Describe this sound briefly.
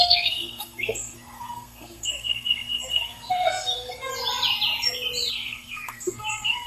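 Young chicks chirping and trilling: repeated runs of rapid high chirps, some sliding downward, with scattered lower, softer notes in between.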